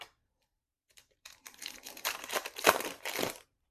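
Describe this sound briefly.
A few light clicks of trading cards being handled.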